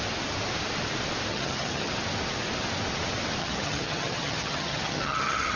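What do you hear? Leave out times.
Steady, even rushing noise.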